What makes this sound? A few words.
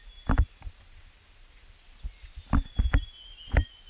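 footsteps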